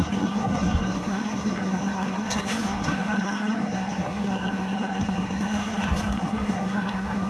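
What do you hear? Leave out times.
A steady low mechanical hum, like an engine or motor idling, starting a moment in.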